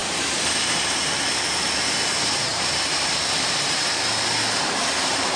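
A4 UV flatbed printer standing idle after a print, giving a steady rushing noise with a low hum and a faint high whine from about a half to four and a half seconds in.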